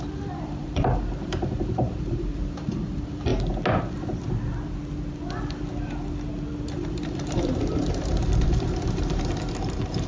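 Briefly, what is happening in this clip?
Foster Victoria circular sock machine: faint, separate metal clicks as the needles are handled.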